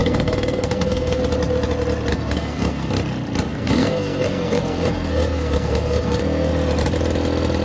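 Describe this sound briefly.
Small engine of a homemade motorized rail car (a Pionerka) running loudly.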